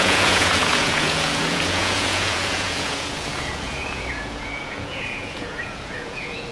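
Suzuki SX4 1.6 VVT four-cylinder petrol engine revving as the all-wheel-drive car pulls away through wet mud, its tyres churning and throwing mud with a steady hiss. The sound fades as the car drives off, and the engine note is gone after about two seconds.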